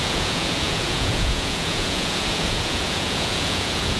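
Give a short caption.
Hurricane-force wind and heavy driving rain, a loud steady rushing noise.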